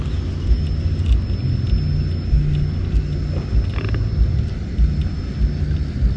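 A steady low rumble, with a sharp click about a third of half a second in.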